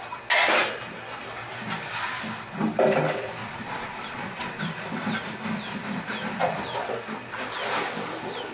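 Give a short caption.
Baby parakeets calling: a few single squawks.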